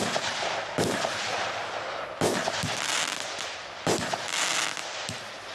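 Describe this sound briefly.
A Piromax Ring 16-shot, 20 mm fireworks cake firing.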